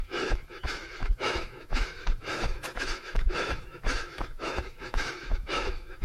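A runner breathing hard and rhythmically, about two breaths a second, with low thuds of footfalls underneath.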